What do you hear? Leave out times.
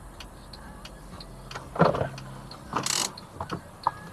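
Mercedes-Benz C200 running low and slow as it pulls in and parks, with steady fast ticking throughout.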